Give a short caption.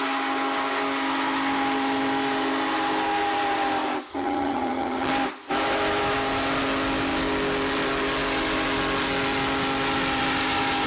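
Union Pacific Big Boy 4014's steam chime whistle sounding the grade-crossing signal: two long blasts, one short, one long, a loud chord of several steady tones. Before it, the rumble of a passing train fades away.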